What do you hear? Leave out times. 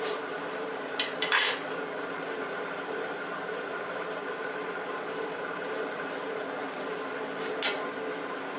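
Wood lathe spinning an epoxy-coated wooden urn at about 800 RPM, a steady hum.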